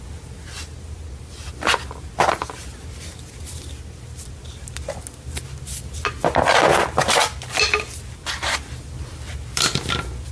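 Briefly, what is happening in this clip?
Hands handling the parts of a tubeless tire plug kit: short clicks and knocks as plastic-handled tools are picked up and set down on a table.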